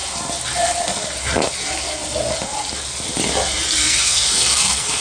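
Tomato-onion gravy sizzling faintly in a nonstick pan as a silicone spatula stirs it, with a soft scrape or two; the sizzle grows a little louder about four seconds in.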